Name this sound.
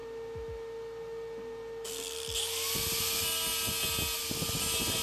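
grinder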